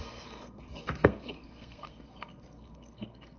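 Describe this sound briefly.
Close-miked eating of instant ramen with dumplings and egg.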